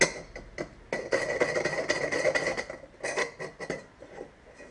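Fine rat-tail file rasping around the centre hole of a brass headlight bucket. A few sharp single strokes and a denser run of filing in the middle make the thin metal bowl ring with a steady high tone.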